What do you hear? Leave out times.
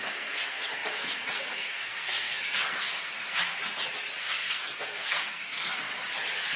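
Pressure-washer water jet hissing steadily onto a wet rug, with the scrape of a stiff brush scrubbing the pile.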